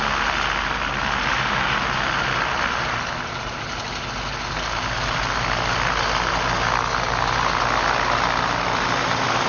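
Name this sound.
aircraft engine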